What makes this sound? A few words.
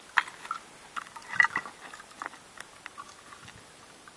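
clicks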